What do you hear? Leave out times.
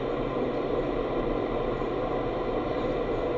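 Steady rush of high-speed air inside an indoor skydiving wind tunnel's flight chamber, blown up by the tunnel's fans, with a few faint steady hum tones running through it.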